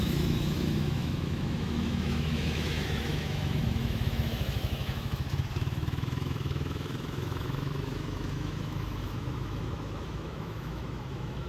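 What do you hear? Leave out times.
Street traffic.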